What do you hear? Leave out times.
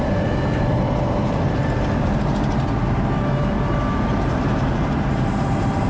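ASV skid steer's engine running steadily under load, heard from inside the cab, with a steady hydraulic whine and a few light knocks of debris shifting in the bucket.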